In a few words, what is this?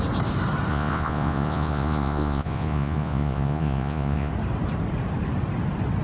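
ambience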